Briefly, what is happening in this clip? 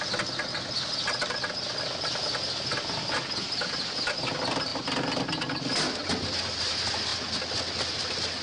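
Rock crusher machinery running with a steady, fast rattle and hiss.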